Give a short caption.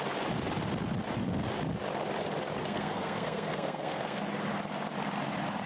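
AH-64 Apache attack helicopter hovering low and lifting off close by. Its rotor and twin turboshaft engines make a steady, continuous noise.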